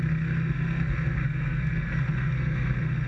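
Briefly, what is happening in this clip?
Dirt-track modified race car engine running hard from inside the cockpit.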